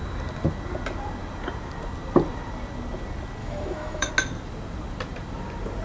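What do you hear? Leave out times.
Scattered knocks and clinks of kitchenware being handled, about eight in all and irregularly spaced.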